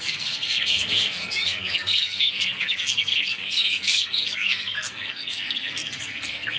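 Many caged small parrots, lovebirds and budgerigars among them, chirping and chattering all at once in a dense, continuous chorus.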